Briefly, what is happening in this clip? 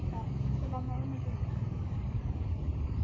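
Steady low rumble of outdoor background noise, with faint voices talking in the background.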